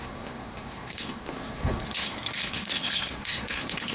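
Small plastic clicks and light rattles from a Transformers Revenge of the Fallen Ramjet figure as its parts are handled and moved during transformation. The clicks begin about a second in, with a single low knock near the middle, and grow more frequent in the second half.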